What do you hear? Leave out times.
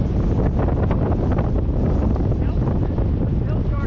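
Wind buffeting the microphone on a moving sailboat, a loud steady rumble.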